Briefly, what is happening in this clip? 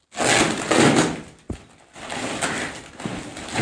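Woven plastic sack of a parcel rustling and crinkling in repeated bursts as hands work at its sewn-up top and pull it about.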